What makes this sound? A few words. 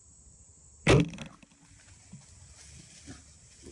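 hog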